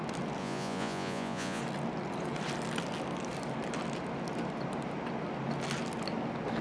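Close-miked chewing of a mouthful of hamburger, with scattered soft clicks and crunches over a steady background hiss.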